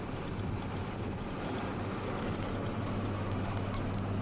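Vehicle engine running steadily with a low hum, under tyre and road noise, heard from inside the cab while driving over a dirt bush track.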